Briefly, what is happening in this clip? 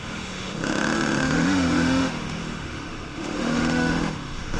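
Yamaha WR250F dirt bike's single-cylinder four-stroke engine revving up and down with the throttle, its pitch rising and falling in short bursts.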